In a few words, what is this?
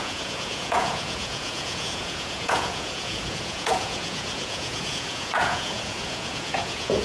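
knocks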